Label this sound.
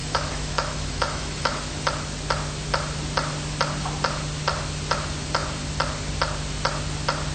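metronome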